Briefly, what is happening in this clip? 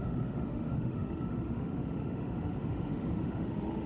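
Taiwan Railway electric commuter train pulling out along the platform: a steady rumble of wheels on rail with a motor whine that slowly shifts in pitch.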